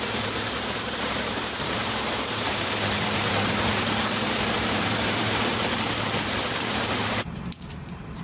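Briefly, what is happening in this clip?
Chain flail delimber-debarker running, first with a steady engine hum.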